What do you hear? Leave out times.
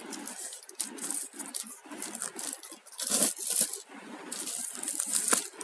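Hands handling a shrink-wrapped cardboard speaker box: plastic wrap crinkling and cardboard rubbing.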